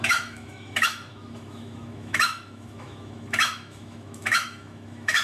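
Caged green junglefowl giving short, sharp calls, about six of them at roughly one a second.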